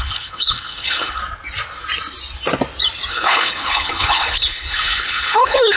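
Brussels sprouts being snapped off the stalk by hand: a few sharp snaps among rustling leaves, with a low wind rumble on the microphone.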